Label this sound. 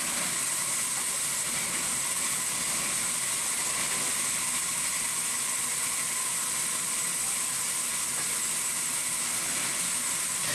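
factory machinery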